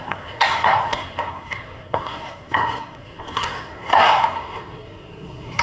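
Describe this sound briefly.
Metal spoon scraping and clinking against a bowl while stirring a mix of mashed boiled potato and chopped vegetables. The scrapes and taps come irregularly.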